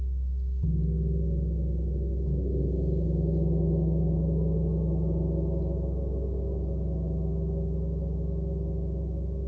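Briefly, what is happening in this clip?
36-inch Sun Gong played with a soft felt mallet.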